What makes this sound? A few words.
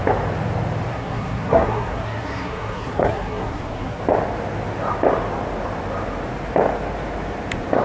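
thumps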